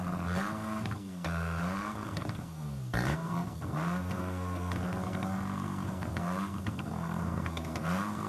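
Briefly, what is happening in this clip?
A Norton café-racer motorcycle's engine running at idle and repeatedly blipped on the throttle. Each rev rises and falls in pitch, about a dozen times, with the steady idle between.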